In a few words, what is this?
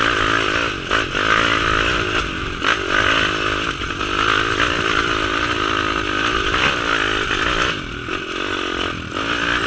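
motorcycle engine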